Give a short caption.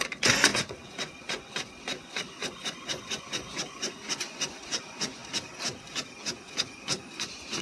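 HP Officejet 4500 inkjet all-in-one printer printing a page.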